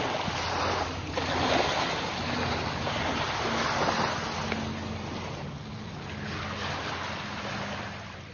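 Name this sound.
sea waves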